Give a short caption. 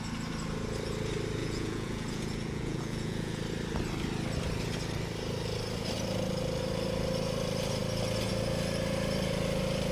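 John Deere D105 riding lawn tractor's engine running steadily as it drives past. It grows louder as the tractor approaches and eases off slightly as it moves away.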